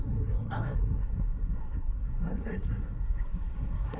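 Steady low rumble of road and tyre noise inside a moving car's cabin, with a woman's voice in short phrases over it.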